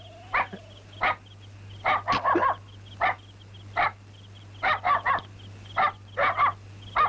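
A dog barking repeatedly at night, with short barks coming singly and in quick runs of two or three.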